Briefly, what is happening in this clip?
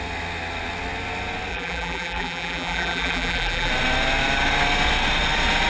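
Racing kart engine heard from on board through a lap, the revs climbing steadily along the straights and falling away into the corners. There are two long rises.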